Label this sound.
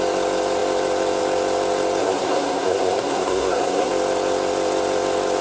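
air compressor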